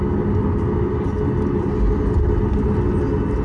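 Cabin noise inside a Boeing 737 MAX 8 taxiing after landing: a steady low rumble from the idling CFM LEAP-1B engines and the airframe rolling, with a faint hum of steady tones.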